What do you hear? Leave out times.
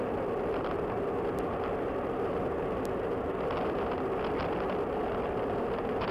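Steady rush of wind and tyre-on-asphalt noise picked up by a road bike's onboard camera while riding, with small scattered knocks from bumps in the road.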